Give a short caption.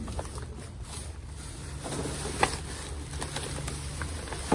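Rummaging through trash in a dumpster: scattered knocks and clicks of items being moved and handled, over a steady low rumble.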